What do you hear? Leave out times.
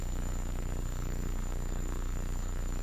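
Hummingbird helicopter's piston engine and rotor running steadily at flight power, heard inside the cockpit as it lifts into a hover, with a thin steady high whine over the low drone.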